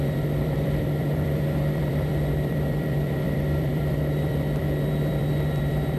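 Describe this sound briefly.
Loud, steady drone of a Navy C-2A Greyhound's two Allison T56 turboprop engines and propellers, heard inside the cockpit in flight, with a strong constant low hum.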